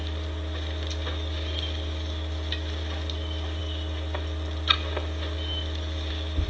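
Steady low electrical hum with scattered faint clicks. About six and a half seconds in comes a short cluster of louder knocks and rustling.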